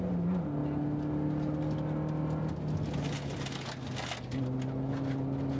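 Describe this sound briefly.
Volvo 940 rally car's engine heard from inside the cabin, pulling hard on a gravel stage.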